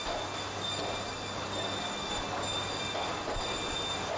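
Machinery running on a laminate flooring production line: a steady low hum under several steady high-pitched whines, with a handful of irregular knocks and clatters.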